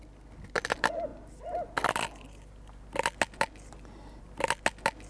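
Pocket knife cutting and scraping into pine wood, hollowing out the bell mouth of a shepherd's flute. The short strokes come in small clusters about every second.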